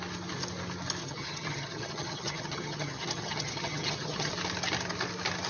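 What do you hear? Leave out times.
Wire whisk stirring a thick chocolate mixture in a bowl.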